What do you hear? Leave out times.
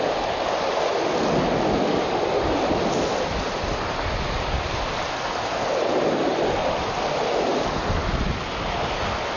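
Shallow river water rushing steadily over a stony riffle, with gusts of wind rumbling on the microphone.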